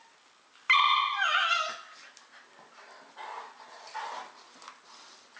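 Rhodesian Ridgeback and Dogo Argentino puppy at play: one dog gives a loud, high whining yelp about half a second in that slides down in pitch at its end, followed by a few softer, short rough sounds.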